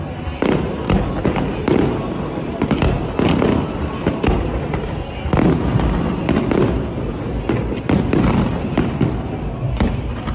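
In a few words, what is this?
fireworks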